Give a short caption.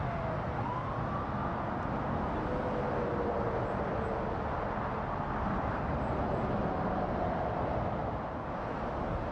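Steady road traffic noise from lorries and cars passing on a dual carriageway.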